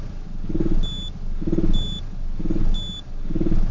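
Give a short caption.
Citroën Saxo with a faulty exhaust.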